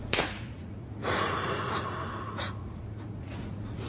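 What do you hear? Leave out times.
A young man's heavy, drawn-out breathing through the mouth as he strikes a martial-arts pose with palms pressed together.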